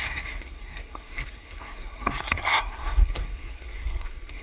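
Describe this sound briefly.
Water rushing and splashing along the hull of a small wooden sailboat sailing fast through choppy water, with wind buffeting the microphone.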